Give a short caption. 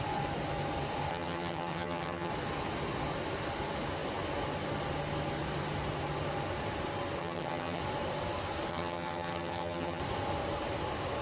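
Powered roller conveyor running steadily as it carries a loaded, stretch-wrapped pallet across its rollers. It makes an even mechanical rumble with two steady humming tones over it.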